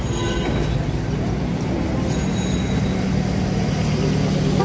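Street traffic: a motor vehicle engine running steadily close by, with a vehicle horn sounding briefly right at the end.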